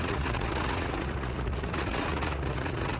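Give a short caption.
Motorcycle engine pulling away.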